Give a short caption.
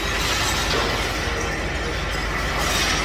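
Mixed scrap metal sliding and grinding out of a raised steel dump bed and clattering onto the ground.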